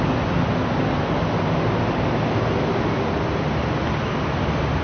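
Steady rushing background noise with a low rumble, even throughout, of the kind made by distant traffic or wind.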